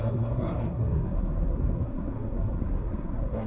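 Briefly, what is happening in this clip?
Steady low road and engine rumble inside the cabin of a moving car.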